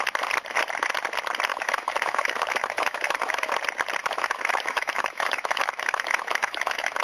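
Wedding guests applauding, a dense steady patter of many hands clapping at once.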